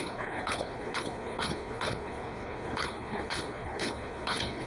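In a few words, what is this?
air engine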